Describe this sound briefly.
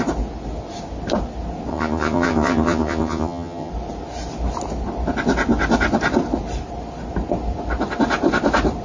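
Scratch-off lottery ticket being scratched.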